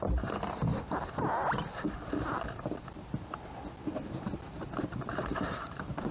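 Irregular knocks, taps and scuffs on a carpeted boat deck as hands press and move on it and fishing gear is handled.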